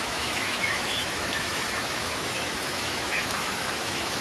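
Rain falling steadily on a wet paved street, an even hiss with a few brief louder drips now and then.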